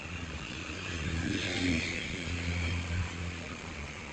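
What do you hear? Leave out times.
A motor vehicle passing.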